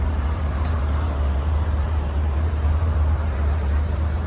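Steady low engine rumble with a faint wash of background noise, unchanging throughout.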